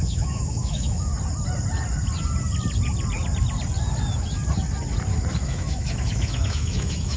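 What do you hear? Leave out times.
Outdoor ambience: a steady high-pitched insect drone with birds calling now and then, over a low steady rumble.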